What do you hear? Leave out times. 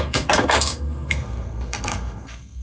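Plastic handling noises from a toy RC car.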